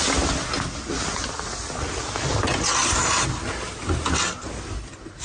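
Rustling and handling noise with a few light knocks and clicks over a faint low rumble; the loudest knock comes about two and a half seconds in, followed by a short burst of rustling.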